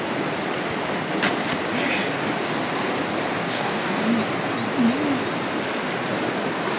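Steady rushing of a river's flowing water, with a few faint clicks over it.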